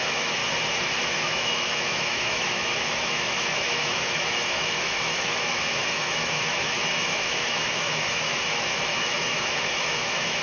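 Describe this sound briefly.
Countertop blender running steadily with an even whine, grinding a sauce of tomatoes, dried chiles and broth.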